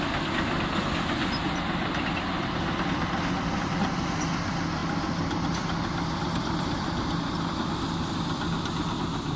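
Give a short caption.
Komatsu D85E-SS crawler bulldozer's diesel engine running steadily under load as the dozer pushes and spreads dirt with its blade, a constant low drone.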